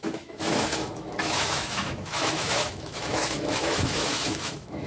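Thin plastic wrapping bag crinkling and rustling as it is handled and pulled off a packaged appliance, with a thump about four seconds in.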